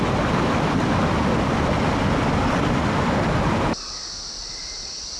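Water of the Mossman River rushing through a boulder-strewn gorge, a steady loud rush of noise. A little over three and a half seconds in it cuts off abruptly to quieter rainforest ambience with a steady high insect drone.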